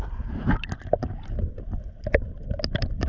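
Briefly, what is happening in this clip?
Water sloshing, splashing and gurgling around a waterproof action camera as a spearfisher swims between the surface and just below it, with many irregular knocks and muffled underwater rumbles and a few brief gurgling squeals.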